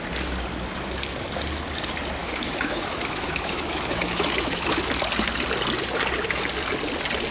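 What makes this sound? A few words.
fountain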